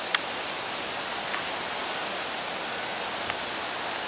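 Steady outdoor background hiss with no clear source, broken by a sharp click about a third of a second in and two faint ticks later.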